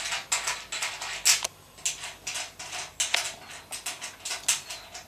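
Small screws being unscrewed by hand from the slotted side plate of a Dobsonian telescope tube, giving a string of light, irregular clicks and scrapes, two sharper ones standing out.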